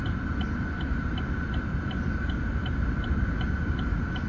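Wind rumbling on the microphone, with a faint, regular ticking about three times a second and a steady high whine.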